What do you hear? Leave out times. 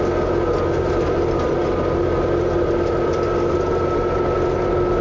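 Tractor engine running steadily under load as it pulls a landscape rake across rough pasture.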